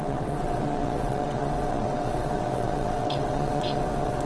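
Steady electrical hum with hiss, holding two constant tones, and a couple of faint short clicks about three and a half seconds in.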